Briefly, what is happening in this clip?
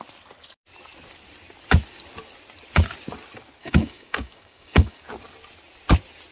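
A blade chopping.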